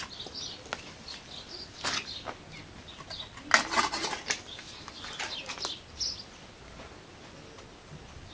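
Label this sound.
rooster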